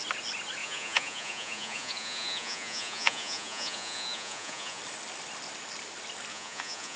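Insects droning steadily on one high note, with runs of short chirps and a few sharp ticks.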